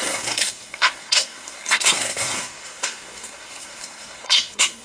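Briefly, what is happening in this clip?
Zebra finches calling: short, nasal calls scattered irregularly, a couple of dozen in all.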